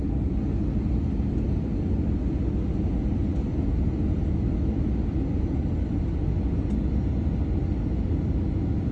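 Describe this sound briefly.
Steady low rumble of a jet airliner's engines and rushing air, heard from inside the passenger cabin.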